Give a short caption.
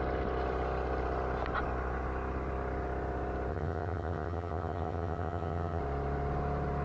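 Boat's outboard motor running steadily at cruising speed.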